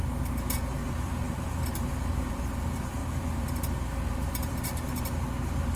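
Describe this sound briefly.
A steady low machine hum with faint crackles and clicks scattered over it.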